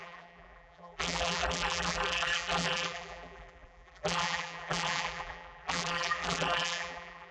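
Shotgun fired rapidly at steel targets: a quick cluster of shots in the first few seconds, a short pause, then more shots about half a second to a second apart, each with a short echo trailing off.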